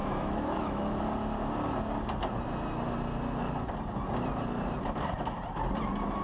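Cross-country rally car's engine heard from inside the cockpit, running hard on a dirt track with its pitch rising and dipping as the throttle is worked. A couple of sharp knocks come about two seconds in as the car jolts over the rough surface.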